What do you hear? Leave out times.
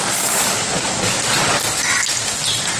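Crows cawing repeatedly over a steady background hiss and low hum, with a thin stream of cooking oil trickling into an empty iron kadhai.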